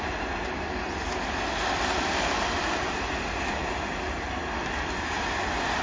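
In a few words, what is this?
wind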